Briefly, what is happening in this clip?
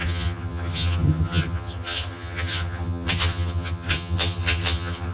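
A hand ratchet wrench clicking in short runs of quick ticks as the exhaust manifold nuts are turned down and torqued, with pauses between strokes.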